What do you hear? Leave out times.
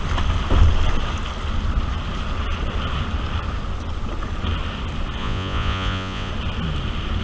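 Wind buffeting an action camera's microphone over the rush of a shallow river running over stones and the splash of kayak paddle strokes.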